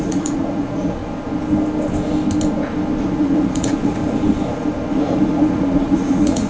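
Sharp computer mouse clicks, a handful spread out and some in quick pairs, over a steady low hum.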